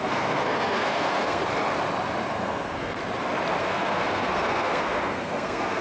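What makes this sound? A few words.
sea waves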